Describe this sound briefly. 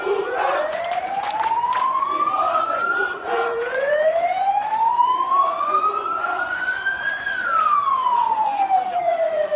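Crowd of protesters shouting in a street clash.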